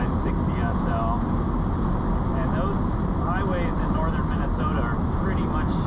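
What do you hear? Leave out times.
A 1988 Mercedes 560SL's V8 cruising steadily on the open road, engine rumble mixed with tyre and wind noise at an even level, with short high chirps scattered over it.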